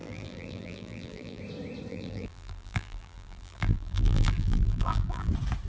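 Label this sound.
bird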